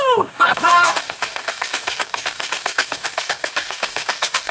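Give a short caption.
A man's drawn-out exclamation.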